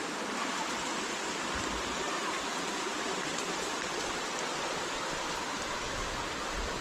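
Steady rushing of a flowing stream, with a few light clicks a little past halfway.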